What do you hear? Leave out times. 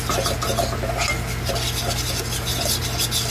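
Metal fork stirring and scraping a thick butter-and-flour roux in a stainless steel saucepan, with repeated scrapes and a few sharper clinks against the pan, over a steady low hum.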